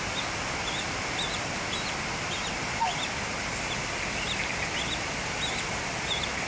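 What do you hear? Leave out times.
Black swan cygnets peeping with many small high chirps over the steady rush of brook water.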